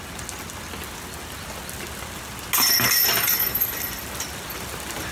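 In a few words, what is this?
disc golf basket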